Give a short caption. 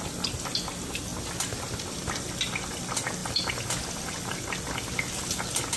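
Eggs, sausage and onion frying in butter and oil in a pan, sizzling faintly with scattered small pops and crackles, over a steady low hum.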